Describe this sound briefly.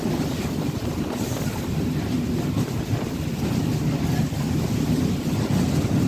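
Wind buffeting the microphone at the open doorway of a moving rail bus, over the steady running noise of the rail bus on the track.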